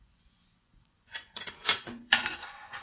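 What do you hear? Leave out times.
Kitchenware being handled.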